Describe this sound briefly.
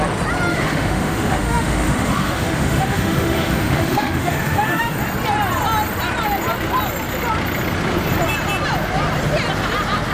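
Several voices talking and laughing over one another, against a steady background rumble of road traffic.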